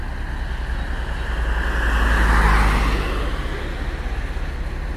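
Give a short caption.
Star 244 fire engine's diesel engine idling with a steady low rumble.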